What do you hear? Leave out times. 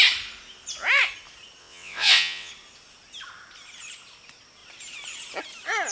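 Palm cockatoo calls mimicked by a man.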